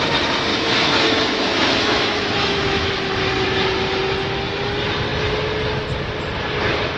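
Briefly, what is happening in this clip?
Airliner's jet engines passing and receding: a broad engine rush with a steady whine that slowly drops in pitch as the noise fades.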